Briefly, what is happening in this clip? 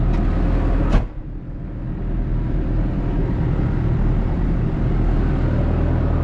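New Holland T5050 tractor engine running steadily, heard from inside the cab while it drives and lifts the front loader.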